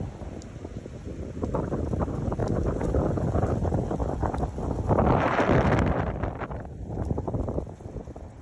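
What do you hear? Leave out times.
Gusty wind buffeting the phone's microphone: a low rumble that swells and drops with each gust.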